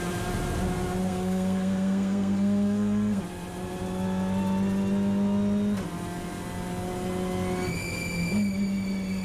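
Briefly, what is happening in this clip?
Hyundai i30 N TCR race car's turbocharged four-cylinder engine at racing speed, heard from inside the cabin: revs climb through the gears, drop at each quick shift and fall away under braking.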